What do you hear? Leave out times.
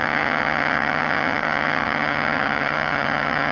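Paramotor engine and propeller running steadily in flight.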